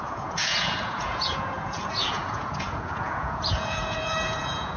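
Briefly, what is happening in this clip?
Outdoor ambience: a small bird chirping over and over at an even pace, with a faint wail that rises and falls slowly a few times and scattered light knocks.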